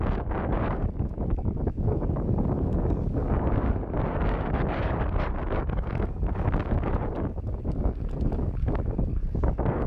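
Wind buffeting a chest-mounted GoPro's microphone as a mountain bike rolls fast downhill over grass, with frequent short knocks and rattles from the bike over bumps.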